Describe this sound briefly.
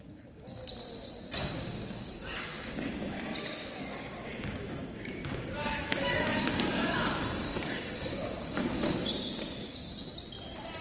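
Basketball bouncing on a hardwood gym floor amid spectators' voices, echoing in the large hall.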